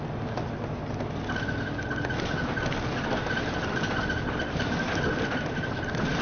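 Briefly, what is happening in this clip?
City bus driving along a street, heard from inside the cabin: steady engine and road noise.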